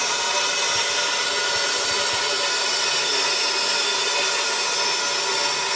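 Steam hissing from the Corris Railway No 10 narrow-gauge steam locomotive. It is a loud, even rush with several steady ringing tones in it, unbroken throughout.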